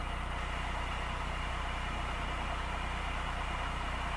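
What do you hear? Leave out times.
Cessna 172's four-cylinder piston engine running steadily at low taxi power, a constant low engine hum heard from inside the cabin.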